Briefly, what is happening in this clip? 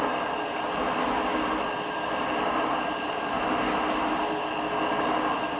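Metal shaper taking cuts across a steel vise jaw.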